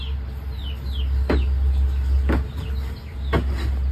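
Chickens in the background: a short cluck about once a second over quick, high, falling chirps repeating about twice a second, with a steady low hum underneath.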